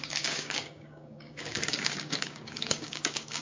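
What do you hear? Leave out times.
Packaging being unwrapped: plastic and paper crinkling and rustling in irregular bursts, with some tearing.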